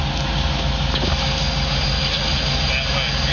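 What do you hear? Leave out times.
Off-road vehicle engine idling steadily.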